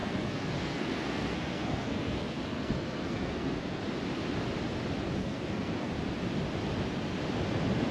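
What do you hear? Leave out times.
Strong calima sandstorm wind buffeting the microphone, a low rumbling rush that rises and falls in gusts, with surf on the beach mixed in.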